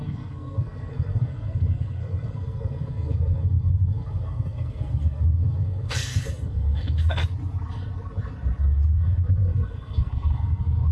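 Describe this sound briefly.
Low rumble from a car driving simulator as it is driven, swelling louder several times.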